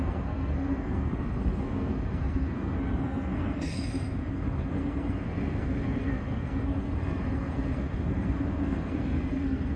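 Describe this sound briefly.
Autorack cars of a long freight train rolling past close by: a steady, loud rumble of steel wheels on the rails.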